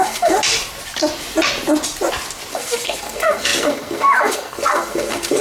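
Eleven-day-old golden retriever puppies whimpering and squeaking, many short high calls that slide up and down in pitch, overlapping here and there.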